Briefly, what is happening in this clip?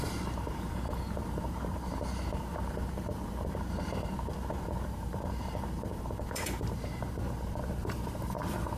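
Thick mole sauce simmering in a saucepan: a steady patter of small bubbles popping at the surface over a low hum.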